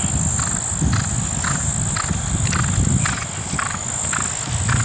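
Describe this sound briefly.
Horse galloping on turf, with a steady rhythm of hoofbeats.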